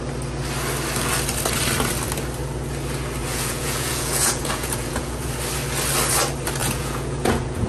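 Sponges loaded with a thick wet paste of grout and Comet cleanser being squeezed and pressed by rubber-gloved hands: wet squelching and crackling throughout. A few sharper squishes come in the middle and near the end.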